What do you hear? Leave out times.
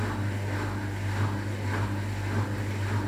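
Hotpoint WMA30 front-loading washing machine in its rinse: the drum motor runs with a steady hum while the drum turns the wet laundry in water.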